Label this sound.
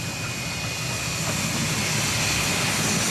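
steam locomotive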